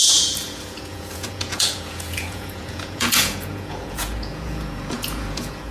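A baby monkey gives a brief high-pitched squeak at the start, then come scattered light clicks and taps of fruit and a plastic fruit box being handled, with one sharper tap about three seconds in.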